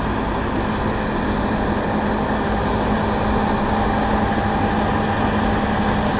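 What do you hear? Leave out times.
Combine harvester running while cutting and threshing barley: a steady engine and machinery drone with a steady whine, growing louder as the machine draws nearer.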